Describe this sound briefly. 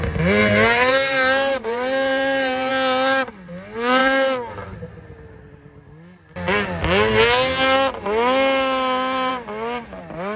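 A 600RS snowmobile's two-stroke engine revved hard in repeated bursts, its pitch climbing and dropping with each stab of the throttle as the sled is hoisted into wheelies.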